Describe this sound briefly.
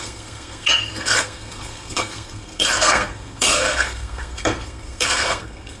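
Steel spoon scraping and knocking against a metal pan while stirring thick carrot halwa, folding in ghee-roasted cashews and raisins. The scrapes come in irregular strokes, a few sharper knocks louder than the rest.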